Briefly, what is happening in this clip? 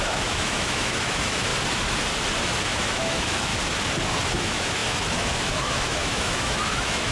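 Steady rushing and splashing of water from a water-park splash pad's fountains and sprays, with faint voices in the background.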